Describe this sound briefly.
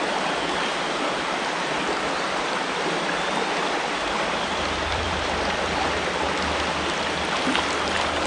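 A creek running: a steady rush of water, with a few faint clicks.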